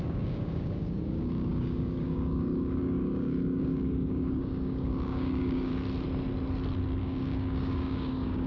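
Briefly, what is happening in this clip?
Fountain 47 powerboat's three 1350 hp engines running at speed.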